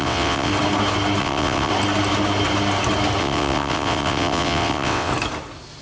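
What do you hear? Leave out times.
AEG Lavamat 50435 front-loading washing machine's drum motor turning the wash during a rinse.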